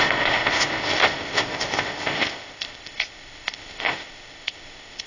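A few separate computer keyboard keystrokes, single clicks spaced out while typing, the loudest about three seconds in, over faint background hiss that cuts out partway through.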